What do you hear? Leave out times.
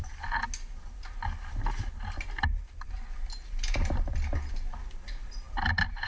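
Irregular clinks, knocks and scrapes of harness hardware, gloves and boots against rope and rock as a climber works through a narrow mine shaft. Underneath is a heavy, uneven rumble of handling noise on the helmet-mounted camera.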